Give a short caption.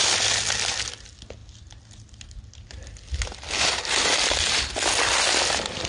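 Footsteps crunching and crackling through dry fallen leaves and twigs.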